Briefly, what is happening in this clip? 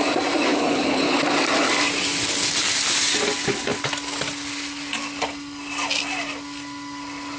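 Radio-controlled Axial SCX10 II scale crawler with a Jeep Cherokee body, crawling over rocks.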